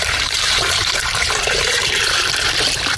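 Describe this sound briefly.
A stream of water pouring into a metal kadhai full of shelled snail meat while hands rub and swish it clean, a wash to rinse off grit.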